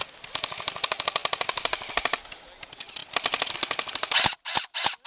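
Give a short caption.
Airsoft electric rifles, among them a custom AK105, firing rapid full-auto bursts as a fast, even clatter of shots.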